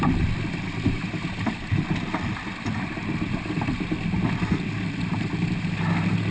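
Wind and water rushing past a 707 keelboat under sail, heard through a boat-mounted camera, with a few knocks and rattles as the crew hauls the spinnaker down into the cockpit. The sound cuts off suddenly near the end.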